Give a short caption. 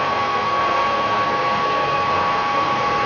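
Kirby Heritage II Legend upright vacuum switched on.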